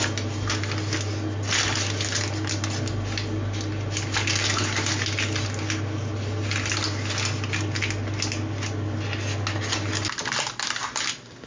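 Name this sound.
knife cutting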